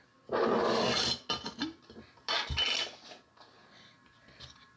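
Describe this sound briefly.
Glass mason jars and a metal screw lid knocking and scraping on a counter as a jar is opened.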